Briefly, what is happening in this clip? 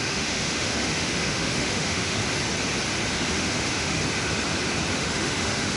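Mountain stream rushing over boulders.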